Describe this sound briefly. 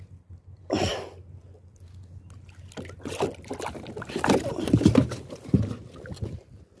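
Water sloshing and splashing against the side of a small fishing boat.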